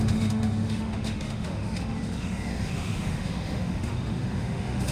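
A steady low mechanical drone with a constant hum running through it, even in level throughout.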